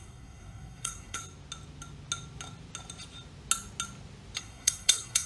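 Steel spatula scraping and tapping against the inside of a glass round-bottom flask, giving irregular sharp clinks, some with a brief glassy ring, as iodine crystals are scraped off the walls.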